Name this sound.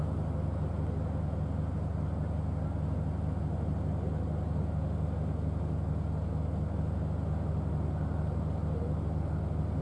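machine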